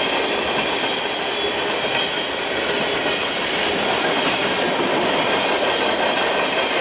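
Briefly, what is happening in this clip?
Freight train of tank cars rolling past steadily, with continuous wheel-on-rail noise.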